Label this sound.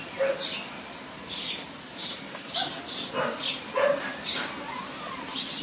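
chirping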